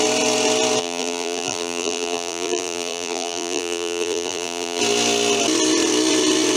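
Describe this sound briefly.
Husqvarna 61 two-stroke chainsaw running at high revs while ripping a log lengthwise. Its engine note dips briefly now and then as the chain loads up in the wood.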